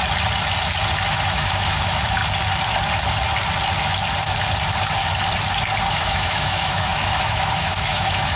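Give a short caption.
Fish head pieces shallow-frying in hot oil in a pan: a steady sizzle.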